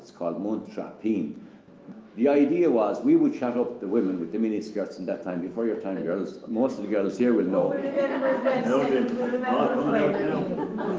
Stefan recalls his memories of the River Suir at Ardfinnan. Recorded as part of the Sounding Lines visual art project by Claire Halpin and Maree Hensey which intends to isolate and record unusual and everyday sounds of the River Suir in a visual way. Communities will experience a heightened awareness and reverence for the river as a unique historical, cultural and ecological natural resource. The artists will develop an interactive sound map of the River which will become a living document, bringing the visitor to unexpected yet familiar places.
Co. Tipperary, Ireland, 21 March 2014, 12:00